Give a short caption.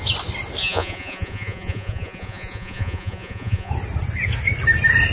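Wild birds chirping: short, repeated chirps and calls come and go over a steady low rumble.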